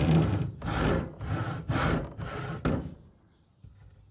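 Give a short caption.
English-made Spear & Jackson tenon saw cutting across a piece of wood.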